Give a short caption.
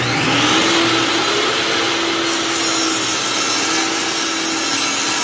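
Jobsite table saw starting up.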